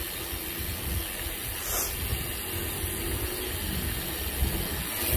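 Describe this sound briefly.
Steady rushing of wind on the microphone of a bicycle rider.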